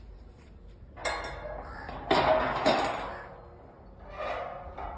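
Metal slatted gate being moved, scraping and rattling in three bursts; the loudest comes about halfway through.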